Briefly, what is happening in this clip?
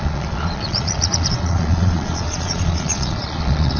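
Outdoor field ambience.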